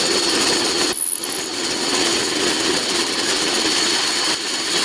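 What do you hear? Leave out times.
Vertical milling machine running.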